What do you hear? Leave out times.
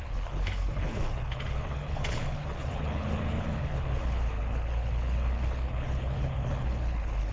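Steady low rumble of a double-decker bus's engine and running gear, heard from inside the moving bus.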